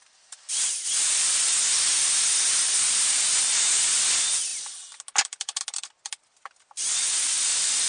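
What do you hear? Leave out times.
Angle grinder cutting through protruding steel threaded rods, a loud steady hissing whine.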